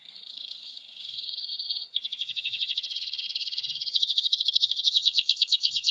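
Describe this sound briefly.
Domestic canary singing long, high, rapid rolling trills in the fast 'nembak' style.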